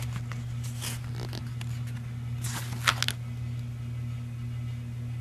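Three short rustling, scraping handling noises, each under a second, with a sharp click in the last one, over a steady low hum.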